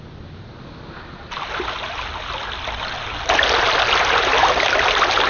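Shallow stream running over rocks, a steady rushing of water that sets in about one and a half seconds in and grows louder about halfway through.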